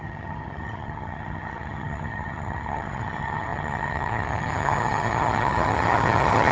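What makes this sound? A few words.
train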